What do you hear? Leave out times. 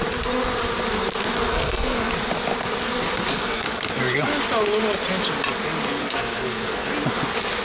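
Swarm of honeybees buzzing steadily from an opened hive, a continuous hum. Scattered sharp clicks and knocks of the wooden boards being pried apart sound over it.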